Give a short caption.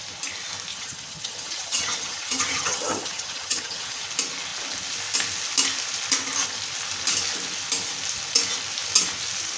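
Oil sizzling steadily under chopped onion, garlic, green chilli and tomato frying in a steel kadhai. A steel spatula knocks on the pan a couple of times.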